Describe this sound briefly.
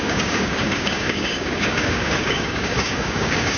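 CSX freight train of boxcars rolling past.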